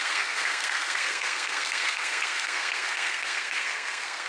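Audience applauding: many hands clapping together, easing off slightly near the end.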